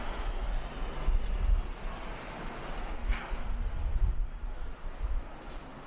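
Outdoor city background noise: a steady hiss of traffic over an uneven low rumble, with a few faint short high tones in the second half.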